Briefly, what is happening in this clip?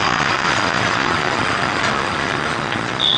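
Road traffic going by, with a steady noise of engines and tyres and a truck passing close.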